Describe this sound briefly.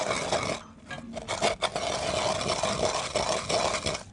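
Wooden pestle grinding and scraping a gritty seed and sugar mix round a clay bowl, continuous rubbing broken by a few short pauses. It is the hand-grinding of sardai ingredients.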